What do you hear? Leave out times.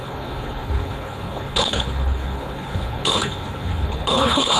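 Small cordless screwdriver driving the valve body bolts of a 68RFE transmission in from the center outward.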